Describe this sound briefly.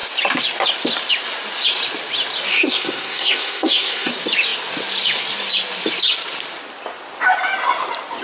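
Chopped greens frying in a hot pan, a steady sizzle full of sharp crackles and spoon clicks as they are stirred.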